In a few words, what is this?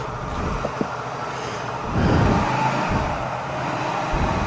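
traffic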